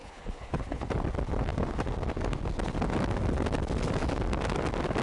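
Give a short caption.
Express train running at speed, heard from an open coach doorway: a steady rumble of wheels on track mixed with wind buffeting the microphone.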